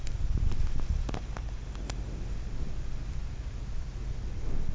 Sound effects > Objects / House appliances
A series of lighting a wooden match, whipping it or blowing it out, and quenching it into a small bowl of water. I included lighting a candle twice for good measure. This is the dry, no-reverb sound.